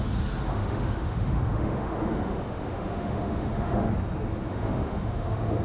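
Large engine running steadily, a deep even rumble that doesn't change.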